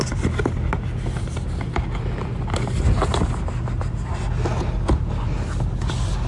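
Hands handling a cardboard retail box while trying to open it: scattered light clicks, taps and small scrapes of fingers on cardboard, over a faint steady low hum.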